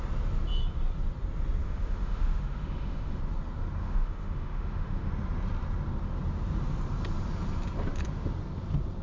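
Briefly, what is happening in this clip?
Audi A3 30 TFSI driving slowly, heard from inside the cabin: a steady low engine and tyre rumble.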